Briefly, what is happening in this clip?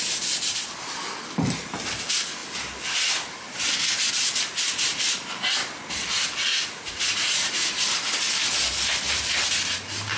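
Steel wool scrubbing wood stain into the bare wood of a carved chair rail: a fast, scratchy rubbing in quick strokes that comes and goes.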